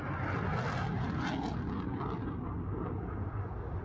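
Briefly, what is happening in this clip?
F-16 fighter jet's engine noise as it flies past.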